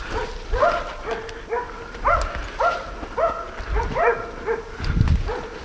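Hunting dog barking over and over, about two barks a second, as dogs bay at a boar they have found.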